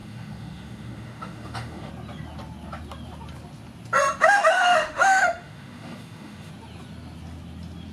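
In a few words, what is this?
rooster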